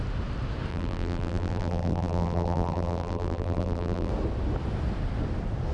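Wind noise buffeting the microphone of a skier's camera while skiing downhill at about 26 to 29 mph: a steady, loud, low rumble of rushing air.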